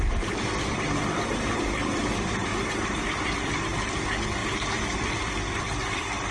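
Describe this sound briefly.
Steady hiss of background noise with faint, even hum tones underneath.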